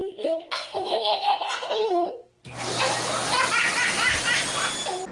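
A young child laughing in high-pitched bursts; after a short break about two and a half seconds in, squealing laughter over a steady rushing hiss.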